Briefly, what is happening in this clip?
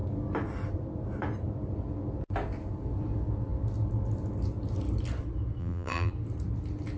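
A few faint clinks and taps of a spoon against ceramic bowls.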